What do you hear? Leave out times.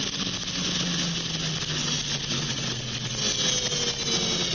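A vehicle's engine running under way, with wind and road noise on a camera mounted on the outside of the vehicle.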